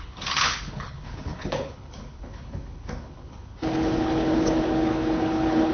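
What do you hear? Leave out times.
A few clicks and knocks of cables and connectors being plugged into the back of an HP Visualize C200 workstation.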